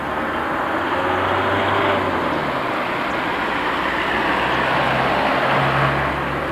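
Road traffic: cars driving past on the road below, tyre and engine noise that swells and then eases off.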